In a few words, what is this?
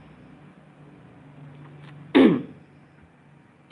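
throat clearing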